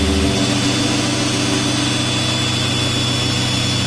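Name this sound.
polisher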